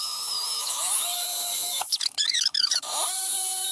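DeWalt drill with a quarter-inch bit drilling out the rivet of a hatch-strut bracket: the motor spins up to a steady whine, breaks into a rough, wavering stretch about two seconds in, then spins up again and runs steady.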